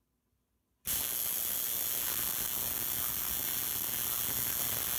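Homemade spark gap Tesla coil switched on about a second in: the spark gap firing and arcs breaking out from the top load make a loud, steady, hissing buzz. It keeps running, with the spark gap set slightly closer.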